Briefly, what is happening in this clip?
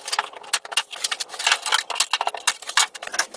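A handheld wood router run in five bursts on a pine board: each time its motor spins up to a steady high whine and winds down again.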